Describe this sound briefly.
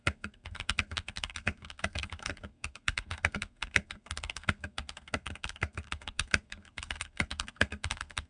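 Continuous fast typing on a stock Keydous NJ81 75% mechanical keyboard kit fitted with KTT Kang White linear switches and Cherry-profile keycaps: a dense, steady stream of keystroke clacks with only brief pauses.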